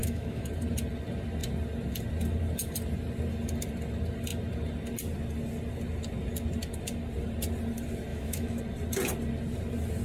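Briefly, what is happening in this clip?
Light clicks and ticks of hands working the red plastic wiring connector in the engine bay.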